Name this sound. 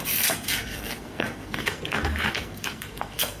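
plastic wrapper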